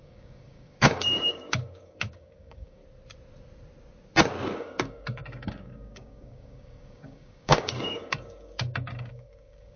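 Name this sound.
pistol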